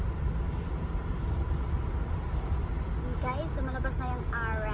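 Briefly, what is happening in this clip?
Steady low rumble of road and engine noise inside the cabin of a moving car.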